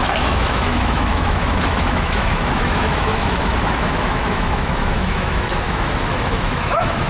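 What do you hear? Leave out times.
Steady street traffic noise, a low rumble of passing cars.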